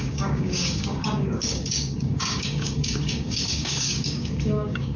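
Scattered light clicks and clinks of kitchen utensils against dishes, over a low steady background hum.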